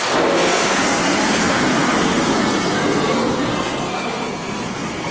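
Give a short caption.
Jet engine noise from an F/A-18 Super Hornet on a carrier flight deck.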